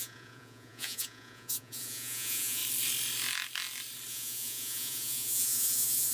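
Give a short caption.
Wood lathe motor running with a steady hum while sandpaper is held against the spinning wooden handle of a Yankee screwdriver. The sanding hiss stops and starts again several times as the paper is lifted off and pressed back on, taking off the worn old finish.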